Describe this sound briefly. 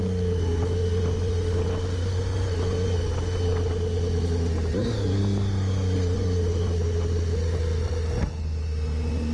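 Triumph Tiger 800 XCx's three-cylinder engine under way on a dirt road. Its revs climb and fall back several times.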